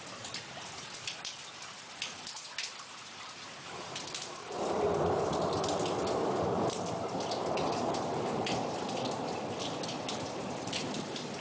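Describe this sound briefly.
Steady rain falling, with many close raindrops ticking.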